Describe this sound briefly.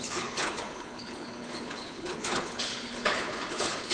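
Golpack AL 20 bucket-elevator feeder and VF 160 packing machine running: dense, irregular clicking and clattering of moving metal and plastic parts, with a low hum that comes and goes.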